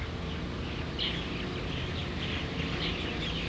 勇士堡, Lieyu Township - Birds singing
Birds singing, Abandoned military facilities
Zoom H2n MS +XY
4 November, ~09:00